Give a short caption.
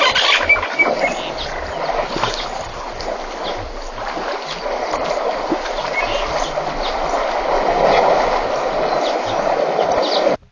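Water splashing and sloshing as elephants wade and play in a waterhole, with irregular louder splashes.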